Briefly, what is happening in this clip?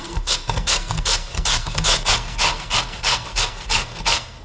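Raw potato shredded by hand on a plastic julienne grater with metal blades.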